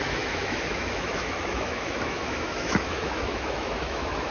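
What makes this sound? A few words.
stream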